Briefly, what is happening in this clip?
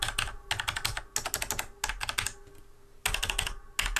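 Logitech G613 wireless mechanical keyboard with Romer-G switches being typed on.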